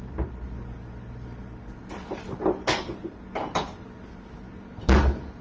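Kitchen cupboard door and crockery being handled as a plate is fetched: scattered light clicks and clacks, then a heavier knock about five seconds in.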